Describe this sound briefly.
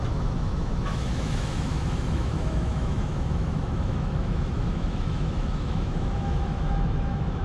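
Steady low hum and rumble inside the cab of a stationary Hanshin 5500 series electric train.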